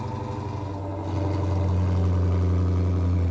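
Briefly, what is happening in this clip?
A 2019 Dodge Charger Scat Pack's 392 (6.4-litre) HEMI V8 cold-starting. After a few light clicks.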